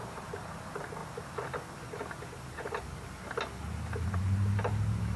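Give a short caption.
Scattered light clicks and taps of a spark plug being fitted and threaded into a small push-mower engine, going on stubbornly.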